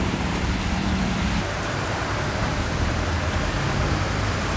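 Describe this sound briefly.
City street traffic on a rain-wet road: cars and buses pass with a steady tyre hiss and low rumble.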